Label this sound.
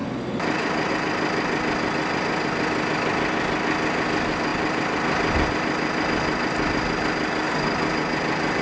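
engine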